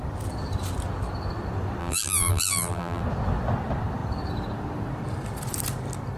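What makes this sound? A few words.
sound effects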